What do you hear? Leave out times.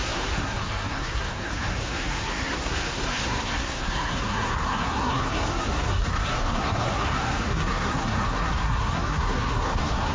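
Steady outdoor wind noise with low rumble on the microphone.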